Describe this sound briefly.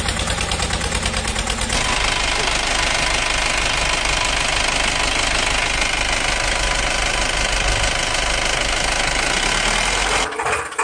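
Tractor engine running, first steady.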